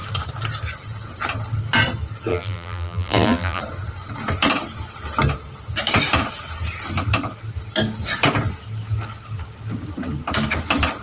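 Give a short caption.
Metal spoon stirring and scraping in a metal kadai, with irregular clinks against the pan.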